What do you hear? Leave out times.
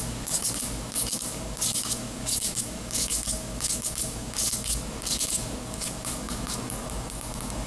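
A lit candle in a small metal tin crackling close up: a quick, irregular run of small sharp pops that goes on steadily.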